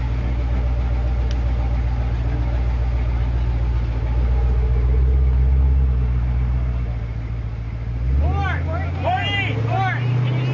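A motor vehicle's engine running close to the microphone, loud and steady, starting abruptly. Its pitch shifts about eight seconds in, and voices sound over it near the end.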